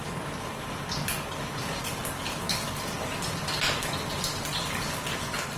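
Cornstarch-coated pork ribs deep-frying in a wok of hot oil: a steady sizzle with many sharp crackles and pops, the loudest about three and a half seconds in.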